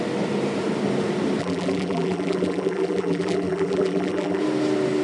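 Running noise inside the cabin of a Kintetsu 5800 series electric train: a steady rush of wheels on rail over the air-conditioning hiss, with the whine of its Mitsubishi GTO-VVVF inverter and traction motors. The whine is several tones that slowly fall in pitch, and another tone joins near the end.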